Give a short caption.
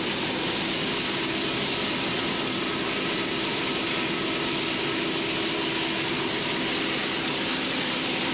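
Rear distributed-power diesel locomotives of a heavy loaded coal train, an EMD SD70ACE with a GE AC44C6M, working hard up a grade: a loud, steady howl of held tones over a dense engine drone.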